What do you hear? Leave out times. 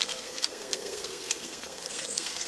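Christmas Island red crabs scuttling over dry leaf litter: scattered light clicks and rustles of their legs and shells on the leaves.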